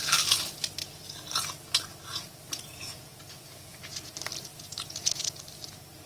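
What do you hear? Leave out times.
Crisp fried zucchini patties crunching and crackling as they are broken apart by hand, in several short clusters of crunches.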